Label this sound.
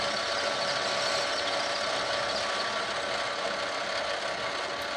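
metal lathe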